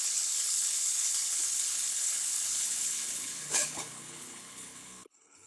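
Chopped onions and tomatoes sizzling in oil in a nonstick pan as a spatula stirs them. About three and a half seconds in, a stainless steel lid is set on the pan with a single ringing clank, and the sizzle goes quieter and muffled under the lid before the sound cuts off near the end.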